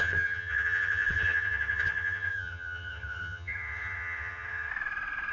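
Kestrel calling in one continuous high, fast-pulsing trill that dips lower for about a second midway, then jumps back up and slowly settles. A single sharp click comes just after the start.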